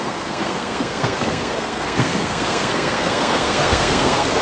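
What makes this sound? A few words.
river rapid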